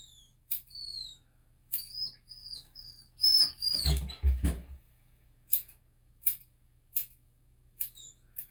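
Mini Bernedoodle puppy giving a series of short, high-pitched whines and squeals while its paw is held, mixed with sharp clicking snips of grooming scissors.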